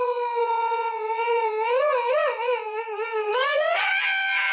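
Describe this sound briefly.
A husky howling in long drawn-out calls.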